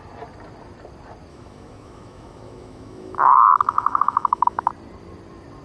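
Zebra dove (perkutut) cooing once: a loud opening note runs into a fast series of about a dozen short, clipped notes, about a second and a half long in all, a little after halfway through.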